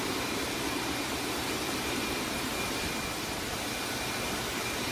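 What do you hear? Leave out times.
Steady, loud machinery din of a ship's engine room, with the Wärtsilä 8L50DF dual-fuel engines and auxiliary pumps running.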